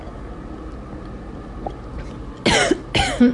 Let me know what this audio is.
I exhaled into coffee cup while feeling very spooky